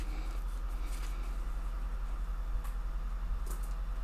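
Steady low electrical hum, with a few faint rustles and taps as a LaserDisc jacket is handled and set aside.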